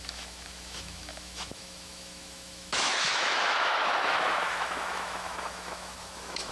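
A single shot from a Mech-Tech carbine conversion chambered in .460 Rowland, about three seconds in: a sharp crack followed by a long rolling tail that dies away over about three seconds. A faint tick follows near the end.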